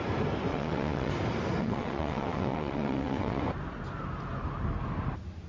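London Underground tube train moving through the station past the platform: a steady, loud rumble of wheels and running gear. It drops off abruptly about three and a half seconds in, then gives way to a quiet hum near the end.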